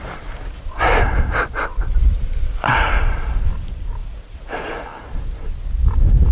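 A hiker breathing hard after a climb: several heavy breaths, with wind buffeting the microphone near the end.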